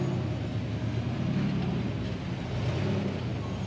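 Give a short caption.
Engine of an off-road rock-crawling vehicle running steadily under load at low speed.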